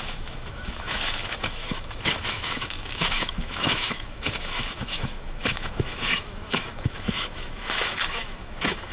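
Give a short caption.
A digging tool scraping and chopping into dry soil around a root.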